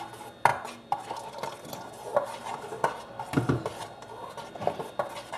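A spoon stirring a thick tomato-paste sauce in a metal bowl, with irregular clinks and scrapes of the spoon against the bowl.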